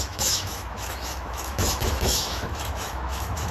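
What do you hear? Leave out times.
Boxing gloves punching the padded ball of a free-standing BoxingBar Viper reflex bar: irregular sharp hits in quick clusters as the ball springs back on its stem, over a steady low rumble.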